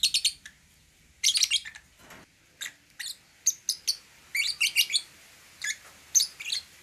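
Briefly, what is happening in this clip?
Fischer's lovebirds chattering: quick, high-pitched chirps in short clusters.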